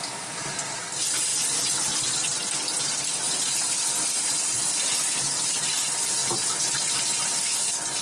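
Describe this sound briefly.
Water splashing in a stainless-steel bowl as fish are washed by hand, with scattered clinks and knocks over a steady hum.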